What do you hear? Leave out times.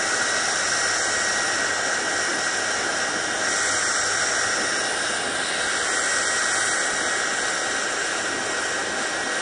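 Handheld hair dryer running steadily, blowing air through long wet hair.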